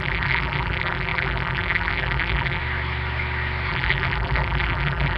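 Steady low electrical hum with a faint hiss underneath, unchanging throughout: room tone carrying mains hum.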